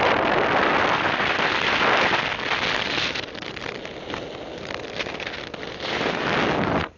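Wind rushing over the microphone of a paraglider pilot's camera in flight, a loud hiss that eases in the middle and swells again before cutting off abruptly shortly before the end.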